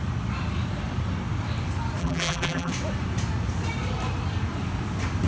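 Steady low background rumble of a large gym hall, broken by one sharp knock about two seconds in, with a few fainter ticks later.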